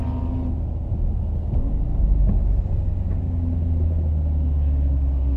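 Car engine running at low revs near idle in second gear while the car rolls slowly, a steady low rumble with revs easing off toward idle.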